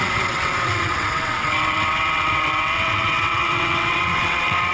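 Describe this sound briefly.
Two-stroke 100cc kart engine heard from on board at racing speed.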